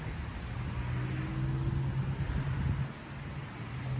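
Road traffic on a busy street: cars driving past, with a steady low engine hum.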